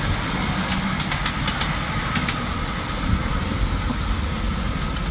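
Miniature live-steam GWR Small Prairie locomotive running steadily along the track, with a run of light clicks about one and a half seconds in.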